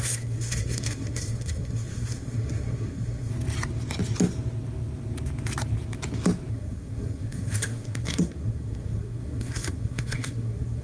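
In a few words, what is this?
booster pack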